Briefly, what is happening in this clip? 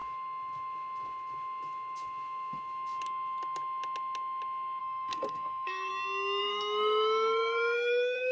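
Weather radios sounding a severe thunderstorm warning.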